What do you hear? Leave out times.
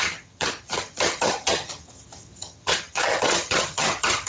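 Tarot cards being shuffled by hand.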